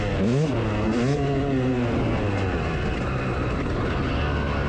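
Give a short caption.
Dirt bike engine revving while being ridden, its pitch climbing and dropping over and over.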